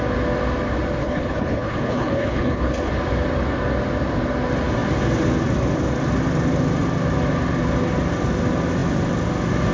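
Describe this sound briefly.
Large ferry's diesel engines running with a steady drone and several held tones.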